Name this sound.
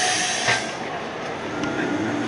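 air brake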